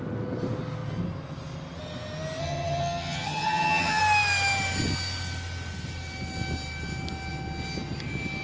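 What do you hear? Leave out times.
Electric ducted fan of a Freewing F-35 radio-controlled jet whining in flight, its pitch wandering with the throttle.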